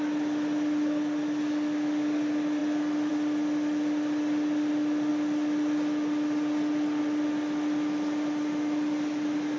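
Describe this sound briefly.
Dough sheeting line machinery running: a steady mechanical hum with one constant tone under a noisy whir from the motors and rollers.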